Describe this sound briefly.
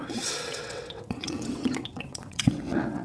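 Close-miked slurping and chewing of wide glass noodles coated in spicy tteokbokki sauce.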